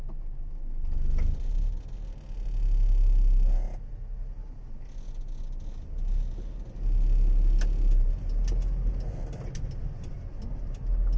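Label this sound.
car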